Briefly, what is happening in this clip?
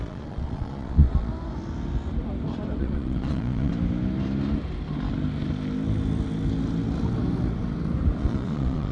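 Dirt bike engines revving under load, their pitch climbing in two long runs.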